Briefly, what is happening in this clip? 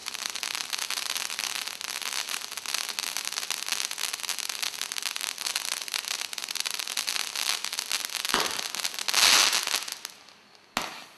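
Consumer firework mines (Standard Fireworks Glory Mines) firing.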